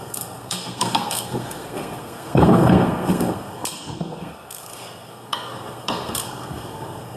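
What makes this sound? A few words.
power drill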